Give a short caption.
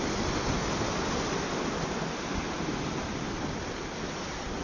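Ocean surf washing and breaking over coastal rocks, a continuous rushing, with wind buffeting the microphone.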